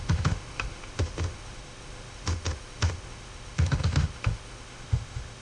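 Typing on a computer keyboard: short runs of keystrokes with pauses of about a second between them.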